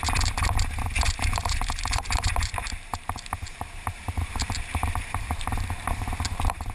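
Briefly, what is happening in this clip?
Mountain bike descending a rough, rocky dirt trail: a dense, irregular clatter of the bike rattling and knocking as the tyres hit stones, over a steady rumble of wind buffeting the microphone.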